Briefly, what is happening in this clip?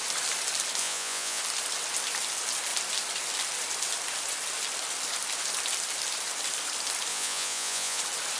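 Steady rain falling, an even, unbroken hiss of dense patter.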